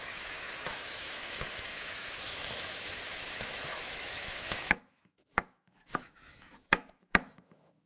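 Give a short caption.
Chicken-breast pieces sizzling as they fry in a hot pan, the sizzle stepping louder and softer several times.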